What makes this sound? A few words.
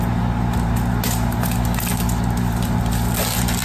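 plastic wrap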